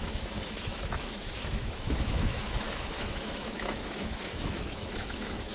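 Mountain bike rolling along a wet, muddy forest track, its tyres running through mud and puddles, with wind buffeting the microphone in uneven gusts.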